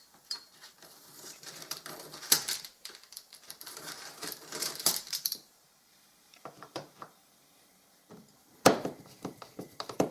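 A small hand deburring blade scraping and shaving moulding flashing off a hard plastic chainsaw bar guard: rough scrapes and clicks for the first few seconds. Then a few light knocks, and a quick run of sharp plastic clicks and taps near the end.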